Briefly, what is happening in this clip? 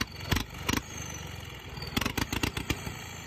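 Tractor engine running steadily with a cloth held over its upright exhaust pipe, making the silencer give a faint high whistle that slides slowly down in pitch. About a dozen sharp, irregular puffs or knocks break through the engine sound.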